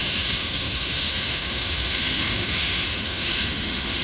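Freight train cars rolling past on the rails: a steady, even rumble of wheels with a high hiss over it.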